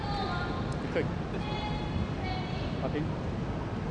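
Steady background hum of an indoor badminton arena between rallies, with a few brief high squeaks about half a second and two seconds in, and a man saying "okay" about a second in.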